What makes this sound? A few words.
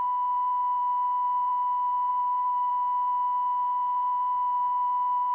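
test tone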